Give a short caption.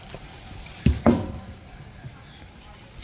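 Knife cutting vegetables on a wooden board: irregular taps and scrapes, with a few louder knocks.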